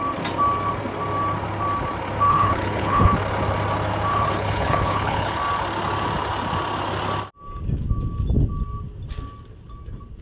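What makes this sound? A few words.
backup alarm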